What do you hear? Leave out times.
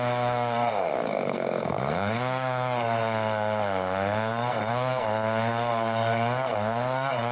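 Two-stroke chainsaw at full throttle ripping a mango log lengthwise into boards.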